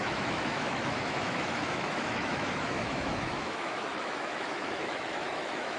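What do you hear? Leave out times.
Flash-flood water rushing: a steady, loud, even rush of fast muddy floodwater.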